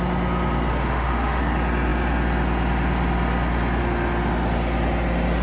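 Garbage truck's diesel engine idling close by: a steady low hum with a constant drone, rising slightly in level near the end.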